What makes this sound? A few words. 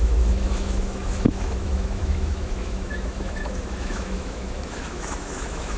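wind noise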